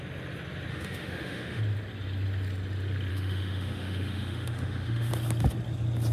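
Engine of a USPS Grumman LLV mail truck running at low speed close by: a steady low hum that grows louder from about two seconds in as the truck pulls up to the mailbox. A single sharp knock near the end.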